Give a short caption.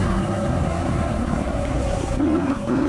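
Yamaha YZ250F dirt bike's single-cylinder four-stroke engine revving up and down as it is ridden and lifted into a wheelie.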